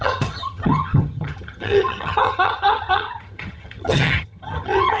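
A loud smack against a plastic basin held over a man's head about four seconds in, amid laughter and excited voices.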